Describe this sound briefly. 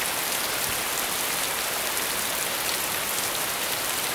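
Steady medium rainfall: a dense, even hiss of rain with fine patter of drops.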